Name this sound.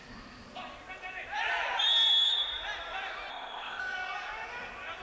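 football crowd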